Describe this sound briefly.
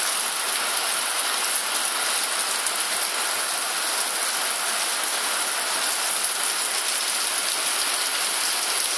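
Steady heavy rain falling: a dense, even hiss of countless drops that holds at one level throughout.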